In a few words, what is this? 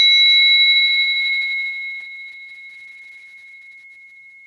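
singing bowl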